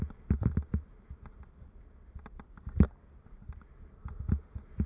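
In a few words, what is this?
bicycle rattle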